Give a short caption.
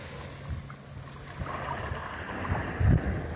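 Small waves washing up a sandy beach and drawing back.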